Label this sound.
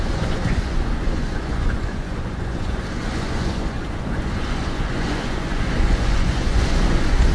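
rain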